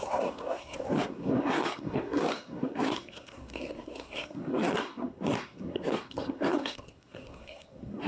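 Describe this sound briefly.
Frozen matcha ice being bitten and chewed close to the microphone.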